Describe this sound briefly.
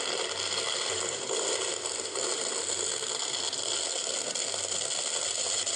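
Fireworks display heard as a loud, continuous rushing noise with no separate bangs, as from a dense barrage overloading the microphone.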